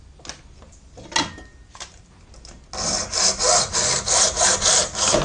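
Hand hacksaw cutting through the plastic body of an LED bulb clamped in a vise, in quick back-and-forth strokes that start about two and a half seconds in, after a few light clicks of handling.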